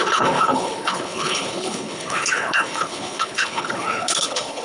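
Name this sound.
hand tools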